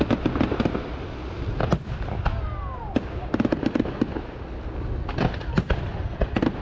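Fireworks display: aerial shells bursting with sharp bangs and crackling reports, coming in quick clusters. A short falling whistle sounds about two and a half seconds in.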